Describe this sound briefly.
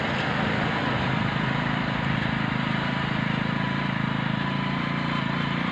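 Motorcycle engine running steadily under way, heard from the pillion seat.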